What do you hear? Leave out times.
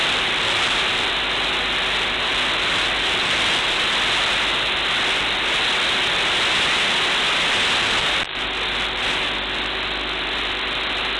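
Radio-controlled boat's motor running, heard through the onboard camera.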